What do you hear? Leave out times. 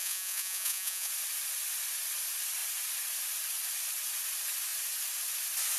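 Loud, steady hiss of rushing noise with no distinct events, stepping abruptly up and down in level a few times.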